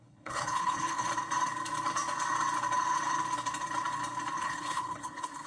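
InSinkErator Badger garbage disposal switched on about half a second in, its motor running with a steady whine, turning freely after a jam was worked loose with a hex wrench. It winds down near the end as it is switched off.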